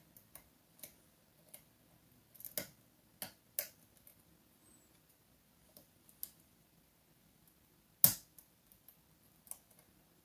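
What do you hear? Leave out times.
Lock pick and tension tool working the sliders inside an Evva 3KS lock: faint, irregular metal clicks and taps, a few of them sharper, with near silence between.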